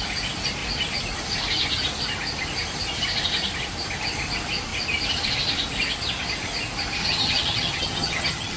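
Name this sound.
birds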